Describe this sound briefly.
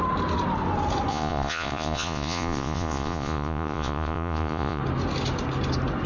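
An emergency vehicle siren wailing.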